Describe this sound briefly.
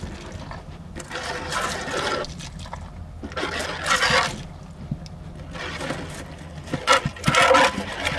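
Muddy water and ore slurry pouring from a pan into a bucket, splashing in several separate gushes over a steady low hum.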